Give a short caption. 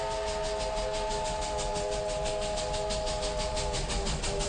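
McCloud River Railroad No. 18, a 1914 Baldwin 2-8-2 steam locomotive, sounding its steam whistle for the grade crossing: three long blasts, each a chord of several notes. After the whistle stops, the locomotive passes close by with a steady rush of steam and running gear.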